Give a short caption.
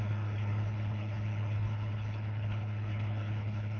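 JCB Fastrac 3230 tractor engine running steadily as a low drone while pulling a rotary tiller through the soil.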